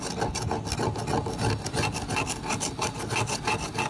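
Hacksaw blade scraping the surface of a plastic water tank around a crack in quick repeated strokes, roughening the plastic so that M-seal epoxy putty will bond to it.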